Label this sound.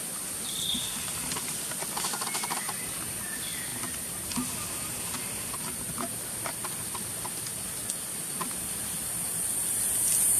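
insects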